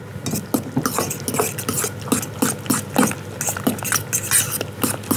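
A utensil stirring a thick aubergine, yogurt and tahini mixture in a stainless steel mixing bowl: quick scrapes and clinks against the metal, about three a second, starting about half a second in.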